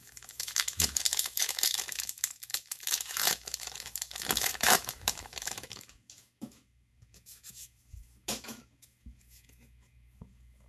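A foil trading-card pack being torn open and crinkled, dense crackling for about six seconds, then quieter with a few short rustles as the cards are handled.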